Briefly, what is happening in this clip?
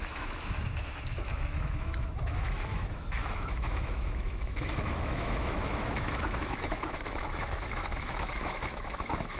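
Wind rushing over an action camera's microphone on a mountain bike descending fast on a dirt trail, with the tyres rolling over dirt and scattered knocks and rattles from the bike on bumps.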